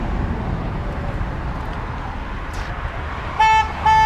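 Car horn honking twice in quick succession, two short beeps about half a second apart near the end, over a steady low rumble.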